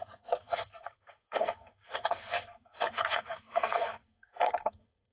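Irregular short scrapes and clicks of hands handling a dusty, clogged motorcycle air filter element, with two sharp clicks in the first half-second.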